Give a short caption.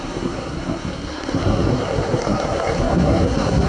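Minibike engine running under riding, its pitch rising and falling again and again as the throttle opens and closes through the corners, with wind buffeting the microphone.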